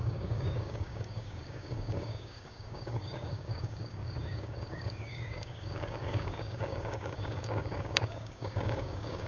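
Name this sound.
campfire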